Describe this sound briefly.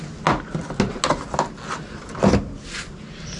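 Plastic push clips on a Jeep Wrangler JK's grille being pried out with a flathead screwdriver.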